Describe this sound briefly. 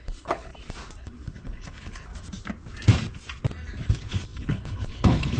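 Knocks, clicks and scrapes of a wooden cabinet shelf being tilted out and reset at a new height, with several sharp knocks.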